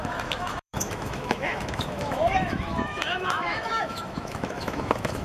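Footballers shouting and calling to each other on an outdoor pitch, mixed with sharp knocks of the ball being kicked and footsteps. The sound cuts out completely for a moment about half a second in.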